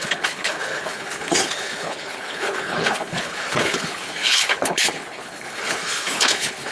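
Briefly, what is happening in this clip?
Scattered knocks, clicks and rattles of a PC case being gripped and tipped to shake out a screw dropped behind the installed motherboard.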